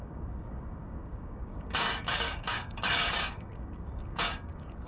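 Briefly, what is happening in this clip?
A cat eating from a stainless steel dish close by: a cluster of about six short crunching, scraping sounds of chewing food and the metal dish being nudged, over a steady low rumble.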